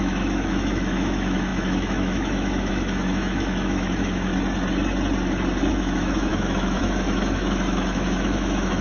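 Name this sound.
jet ski engine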